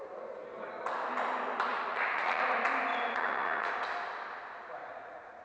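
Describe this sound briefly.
Volleyball rally in a large, echoing gym: players' voices and calls, the ball struck and thudding.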